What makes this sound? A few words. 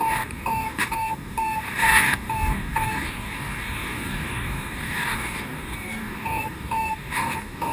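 variometer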